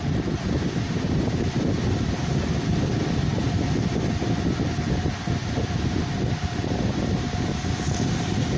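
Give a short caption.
Steady engine and road noise of a small motor vehicle that the camera rides on, loud and continuous throughout: a lot of noise.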